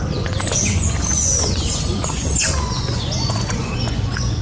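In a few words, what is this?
animal calls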